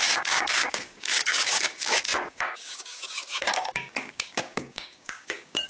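Knife cutting through a raw cabbage on a wooden board: crisp crunching and cracking of the leaves. About halfway through, the crunching gives way to a run of sharp, quick taps, roughly three a second.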